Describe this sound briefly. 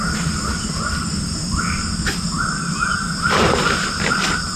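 Rainforest insects holding steady high-pitched drones, with runs of quick, repeated chirping calls that come and go, and scattered rustles and knocks from someone working at a tent.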